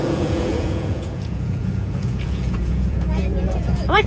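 Steady low drone of a parked Airbus A320 cabin's air and ventilation during boarding, with passengers' voices faintly underneath.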